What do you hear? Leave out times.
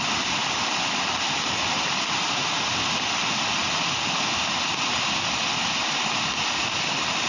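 Bhadbhada waterfall in spate, its heavy, muddy flow after rain making a steady rushing wash of water noise.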